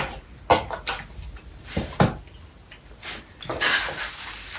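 Eating at a table with wooden chopsticks from a styrofoam takeout box: several light, sharp clicks and knocks, then about a second of noisy mouth sounds near the end as a mouthful of noodles goes in.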